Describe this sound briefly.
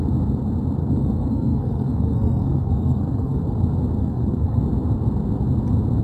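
Steady low rumble of road and engine noise inside a moving car.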